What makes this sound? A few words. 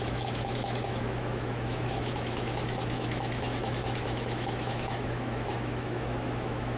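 spoon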